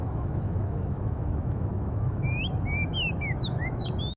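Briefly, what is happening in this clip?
Oriental magpie-robin singing.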